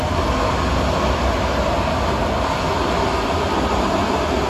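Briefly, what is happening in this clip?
Underground light-rail car pulling out of a station and running into the tunnel: a steady low rumble of wheels on rails, heard from the driver's cab.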